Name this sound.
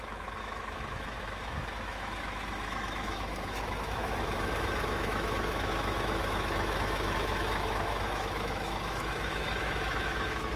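truck engine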